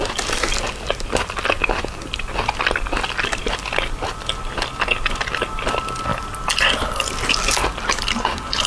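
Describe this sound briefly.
A person biting and chewing cooked cat's eye snail (turban snail) meat close to a clip-on microphone, with many irregular sharp clicks of the teeth. The meat is tough and hard going on the teeth.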